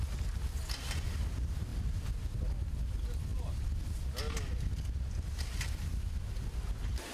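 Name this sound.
wind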